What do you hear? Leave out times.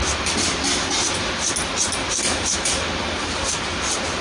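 A soft thump.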